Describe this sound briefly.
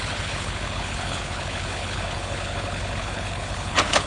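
Hydraulic excavator's diesel engine running steadily under load as it scoops gravel and dumps it into a steel dump truck bed, with sharp clanks now and then from the bucket and falling stone.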